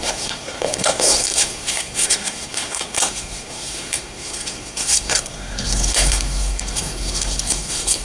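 Irregular small clicks, taps and scrapes as a pointed metal tool picks die-cut cardstock leaves free over plastic cutting plates.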